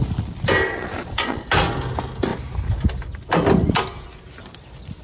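Sharp clicks and knocks, about five of them with two close together near the end, from hands working the latches and side panels of a Kubota L3901 compact tractor.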